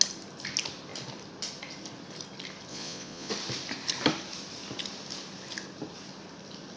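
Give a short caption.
Close-miked eating by hand: rice and adobo being chewed with irregular wet mouth clicks and lip smacks, along with fingers working rice on a plate.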